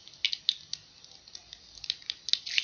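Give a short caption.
Oil sizzling and crackling in a hot pan.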